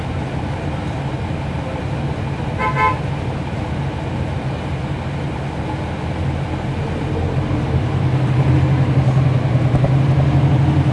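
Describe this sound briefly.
Cummins ISL9 diesel engine of a 2011 NABI 416.15 transit bus, heard from on board.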